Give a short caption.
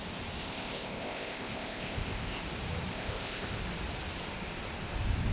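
Heavy rain pouring down in a steady hiss.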